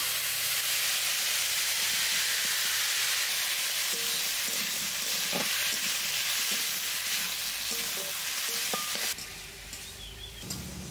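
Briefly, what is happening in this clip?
Onion-and-spice masala sizzling hard in an aluminium kadai as a metal spatula scrapes and stirs it, with a scattering of clicks.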